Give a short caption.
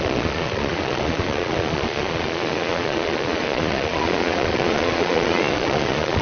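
Ocean surf washing onto a sandy beach, heard as a steady rushing noise.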